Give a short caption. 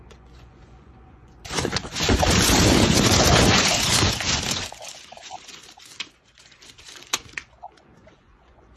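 Plastic shopping bag and food packaging crinkling in bursts as groceries are taken out.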